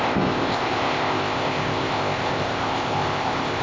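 Steady, even background noise, rumbling and without speech, filling the room's sound.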